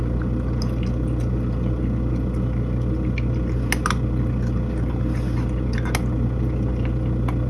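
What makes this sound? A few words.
cat eating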